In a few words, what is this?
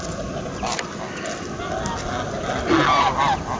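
goose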